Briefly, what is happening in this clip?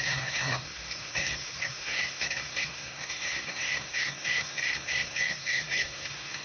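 Angle grinder running against the steel seam of a narrowboat roof, grinding it down flush. The steady motor hum is overlaid by a high-pitched grinding that comes and goes in runs of quick pulses as the disc bites, with brief lulls.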